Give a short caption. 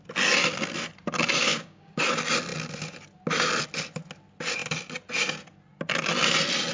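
Plastic card scraping thick, snowy frost off a freezer's inner wall.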